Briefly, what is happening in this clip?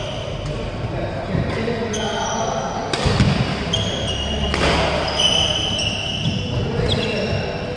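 Badminton doubles rally: sharp racket hits on the shuttlecock and short squeaks of court shoes on the floor, echoing in a large hall.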